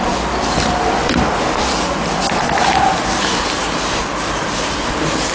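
A single sharp knock about a second in, then a quick run of lighter clicks a second later, over a steady faint hiss: handling knocks around a small cast-iron sewing machine.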